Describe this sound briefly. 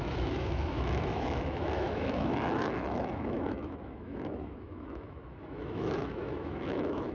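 Eurofighter Typhoon jet fighter taking off on afterburner and climbing away: a loud, continuous jet rush whose level rises and falls as the aircraft turns and manoeuvres.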